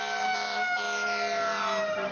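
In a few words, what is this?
siren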